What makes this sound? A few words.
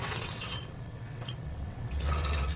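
hand tools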